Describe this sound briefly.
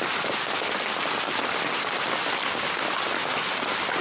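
Steady rain falling, a dense patter of drops.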